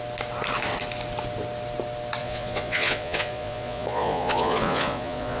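Plastic snack-bar wrapper crinkling in the hands: scattered light crackles, then denser crinkling near the end, over a faint steady hum.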